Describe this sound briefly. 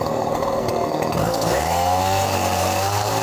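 Two-stroke chainsaw engine running at high revs, its pitch dipping and recovering again and again.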